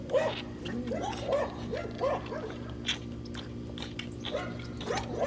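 A black calf suckling milk from a bottle: faint, quick, repeated sucking and gulping sounds, a few each second.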